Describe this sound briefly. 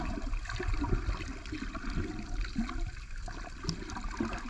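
Water sloshing and gurgling on a camera's microphone held underwater, muffled and low, with scattered short clicks.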